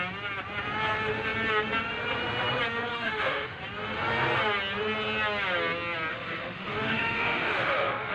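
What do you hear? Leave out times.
Electric hand planer shaving a wooden boat plank. Its motor whine repeatedly sags and climbs back as each pass bites into the wood and lets go.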